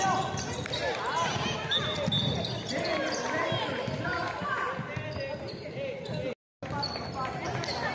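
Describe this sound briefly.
Indoor basketball game in a gym: a basketball bouncing on the wooden court, with players' voices, shouts and short high squeaks throughout.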